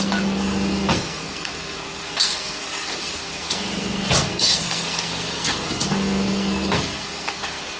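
Hydraulic beading press working through stainless steel bowls: its steady hum grows louder during each pressing stroke and ends in a sharp metallic clack, three times, with lighter clinks of bowls being set in and taken out of the die between strokes.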